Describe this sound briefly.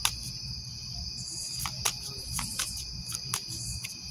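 Crickets trilling steadily and high, with a deck of tarot cards being shuffled by hand over it: irregular sharp clicks and taps of the cards.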